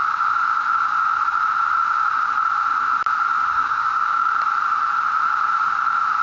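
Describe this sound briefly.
Chorus of 17-year periodical cicadas (Magicicada, Brood II), many males singing at once in a loud, steady, unbroken drone.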